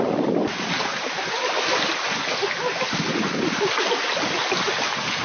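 Small waves lapping and splashing against shoreline rocks, with wind rumbling on the microphone, heavier for the first moment. A sharp knock about four seconds in.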